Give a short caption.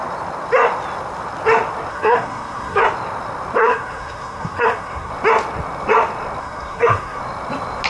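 Rough collie barking at a stranger.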